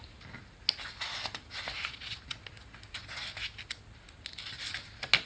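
Paper pages of a sketchbook being handled and turned by hand: faint, irregular rustling and fingers scraping on paper, with a few sharper clicks near the end.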